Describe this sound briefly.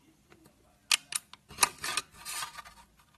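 Hobby knife blade cutting through a thin clear plastic blister pack.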